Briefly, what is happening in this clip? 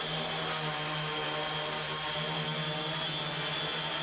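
Custom quadcopter's electric motors and propellers running steadily as it hovers holding position: a constant buzz with a high motor whine that wavers slightly.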